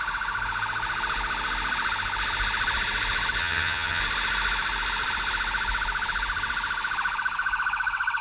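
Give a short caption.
Police motorcycle siren.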